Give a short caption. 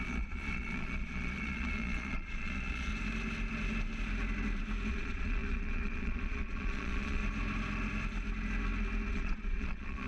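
Motorcycle engine running at highway speed under heavy wind rumble.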